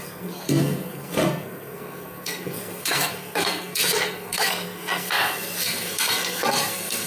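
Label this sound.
stirring pot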